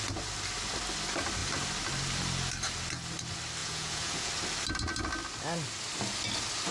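Chopped tomatoes sizzling as they cook down in an aluminium wok, stirred with a metal spoon that scrapes and clicks against the pan several times, with a quick run of clicks a little past halfway.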